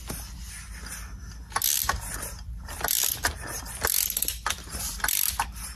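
Ratchet wrench on the crankshaft of a small two-stroke motorized-bicycle engine, clicking in four short runs about a second apart as the crank is turned back and forth by hand. The crank is being turned to check that the piston moves freely in the freshly fitted cylinder.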